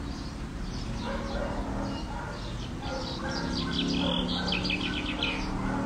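Songbirds chirping and calling, with a quick run of rapid repeated notes about three and a half seconds in, over a low steady hum.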